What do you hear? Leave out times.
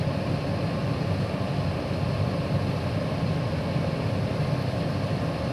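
Tractor diesel engine running steadily, heard from inside a tractor cab.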